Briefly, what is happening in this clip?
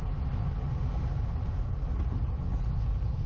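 Steady wind buffeting and tyre rumble picked up by a road bike's on-board action camera while riding.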